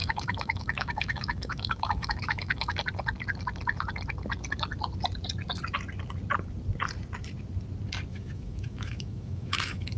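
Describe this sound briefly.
Opossum lapping water from a metal bowl.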